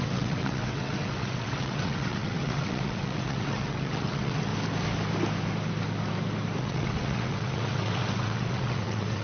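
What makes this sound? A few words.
surf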